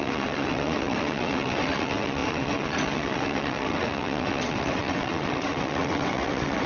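Thameslink Class 700 electric multiple unit moving along the platform, a steady, unbroken running noise of its wheels on the rails and its traction equipment.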